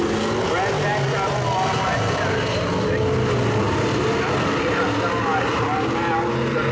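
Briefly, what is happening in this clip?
Several super sedans, V8 dirt-oval race cars, racing together: their engines rev up and ease off again and again as the cars go through the turns, many engine notes overlapping.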